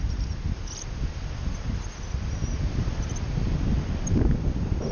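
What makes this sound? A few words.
wind noise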